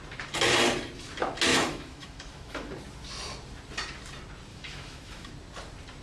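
Classroom handling noises: two brief, loud scuffs about a half and one and a half seconds in, then a few fainter rustles and knocks over steady room noise.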